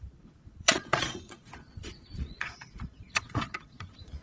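Handling noise: a few sharp clicks and knocks, about a second in and again about three and a half seconds in, as a hand touches and moves the opened iMac G3's logic board and plastic casing.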